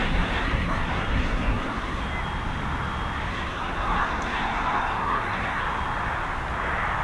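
Steady hiss of steam over a low rumble from steam locomotive W934.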